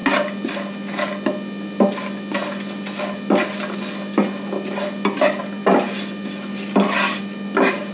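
Wooden slotted spatula scraping and knocking against a nonstick frying pan, stirring cashew pieces and whole spices in ghee: irregular knocks about once a second, with a steady low hum underneath.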